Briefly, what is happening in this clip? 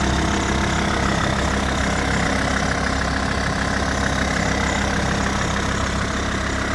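SsangYong Rexton II's turbodiesel engine idling steadily with the bonnet open.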